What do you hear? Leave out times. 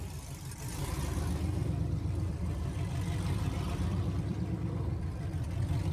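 Cammed 5.3 V8 of a Chevrolet Silverado running on open headers, heard from inside the cab: a loud, harsh exhaust note while pulling away and driving slowly.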